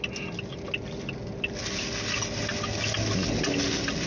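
Eating sounds: scattered small clicks and crinkles of fingers picking mango pieces out of thin plastic bags, with chewing, over a low steady hum inside the car.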